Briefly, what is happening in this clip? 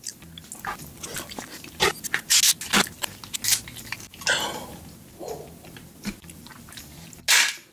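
Sharp cracks and snaps of cooked, sauce-coated lobster shell being broken apart by hand and cut with kitchen scissors. The cracks come irregularly.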